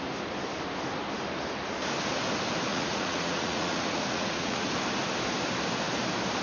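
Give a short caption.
Steady rush of river water pouring over a weir in a white-water cascade.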